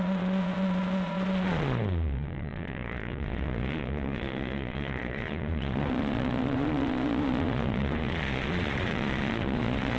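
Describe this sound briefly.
Electric motor and propeller of a Carbon-Z Yak 54 RC aerobatic plane, heard from a camera on its nose.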